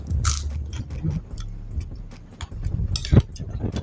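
Close-miked eating: a person biting and chewing a crisp cracker, with irregular sharp crunches and wet mouth sounds. A loud crunchy bite comes about half a second in and another around three seconds in.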